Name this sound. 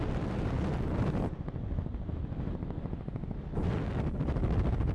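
wind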